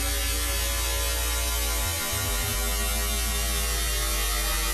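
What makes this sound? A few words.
electrical hum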